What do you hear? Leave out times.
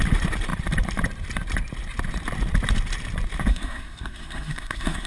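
Downhill mountain bike rattling over a rocky trail: tyres crunching on loose stones, with constant small knocks and clatter from the bike over a low rumble.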